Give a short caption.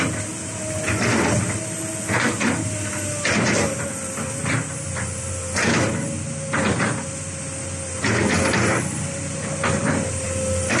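Komatsu PC240LC-8 hydraulic excavator running with a steady whine from its engine and hydraulic pump while the boom, arm and bucket are worked.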